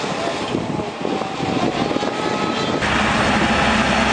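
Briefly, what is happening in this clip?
Shantui DH17C2 bulldozer's diesel engine running steadily as the dozer pushes dirt.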